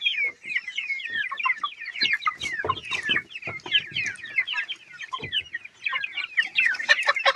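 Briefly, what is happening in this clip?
A flock of young hens clucking and chattering.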